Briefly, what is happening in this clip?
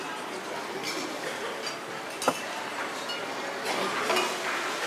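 Steady murmur of a large indoor arena crowd.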